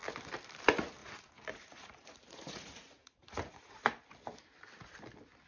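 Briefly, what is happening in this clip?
Clear plastic shrink-wrap on a trading-card pack crinkling as hands pull and work it open: irregular crackling with several sharper, louder snaps.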